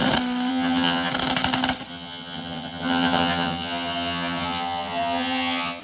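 A drag race car's engine revving. Its pitch climbs, holds steady for about two seconds and then drops away; it comes back, dips, and climbs again near the end.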